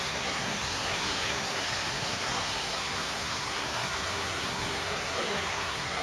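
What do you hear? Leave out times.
Steady rush of falling and splashing fountain water, the large spray of Buckingham Fountain.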